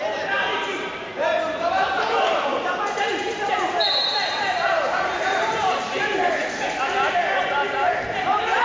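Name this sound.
whistle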